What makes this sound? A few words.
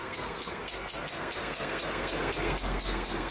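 chirping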